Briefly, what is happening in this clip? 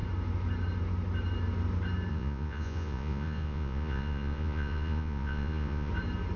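Metrolink diesel locomotive running with a steady low engine drone as it pulls through the station.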